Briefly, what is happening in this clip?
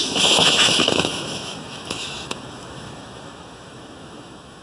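Paper workbook pages being flipped and handled.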